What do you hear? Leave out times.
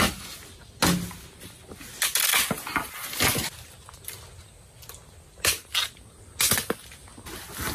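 Sharp knocks and clicks at irregular intervals, some loud and some faint.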